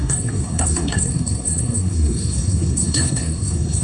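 Small wire whisk beating eggs in a small glass bowl: faint, scattered clinks of the wires against the glass, with a pair of clearer ticks about a second in and again about three seconds in.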